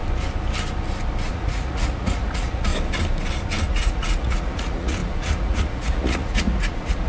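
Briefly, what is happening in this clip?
A small paintbrush dabbing and scrubbing paint into the textured base of a model tree, close to the microphone.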